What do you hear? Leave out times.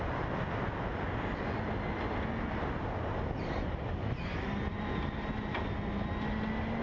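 Rally car driven hard on a gravel road.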